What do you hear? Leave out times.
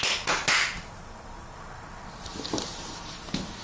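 A short, loud, high squeal.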